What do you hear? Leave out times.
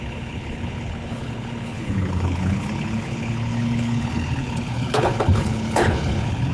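Outdoor AC condenser unit restarting with a freshly replaced run capacitor.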